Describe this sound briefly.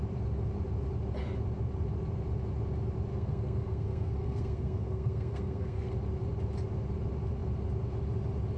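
Caterpillar C13 ACERT diesel engine of a NABI 40-foot transit bus running steadily with a low rumble and a constant drone, heard from inside the cabin near the back. A few faint ticks of cabin rattle sound now and then.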